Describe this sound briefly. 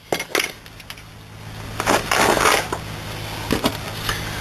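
Scattered metallic clinks and knocks as new front brake pads are handled and seated into the caliper bracket of a 1999 Ford F-250 Super Duty.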